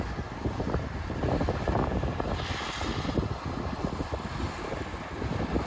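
Rice harvesting machinery running: a dense, steady rattle over a low rumble, with a short hiss about halfway through.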